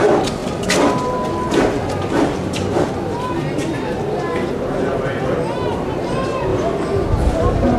santiago de Cuba, calle, mediodia